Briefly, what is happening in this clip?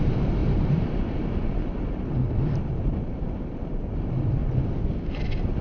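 Airflow buffeting the camera microphone in flight under a tandem paraglider: a steady low rumble that swells and eases a little.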